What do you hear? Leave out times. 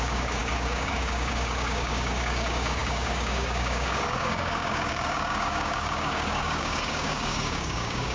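A motor vehicle's engine running steadily with road or traffic noise.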